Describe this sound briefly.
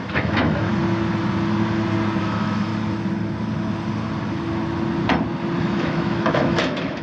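Komatsu PC220LC crawler excavator on the move, its steel track chains squealing and clanking over the steady running of its six-cylinder diesel engine.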